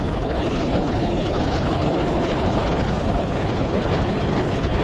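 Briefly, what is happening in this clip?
Go-kart engine running hard around the track, its pitch rising and falling with the throttle through the corners, heard from an onboard camera under a dense, steady rush of noise.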